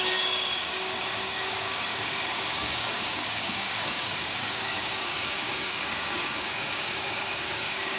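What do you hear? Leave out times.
Ryobi shop vac running steadily, a constant whine over a rush of air, as its hose nozzle sucks floodwater off a wet concrete floor.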